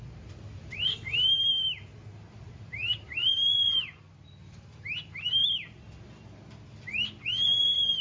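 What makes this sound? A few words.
cockatiel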